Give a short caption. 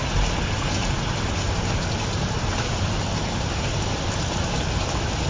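Steady rain falling on grass and pavement, an even hiss with no single drops standing out.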